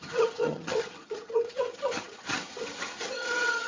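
Plastic candy wrapping crinkling and tearing as a bag is ripped open, under a man's short high-pitched squeals that turn into one drawn-out, held whine in the last second or so.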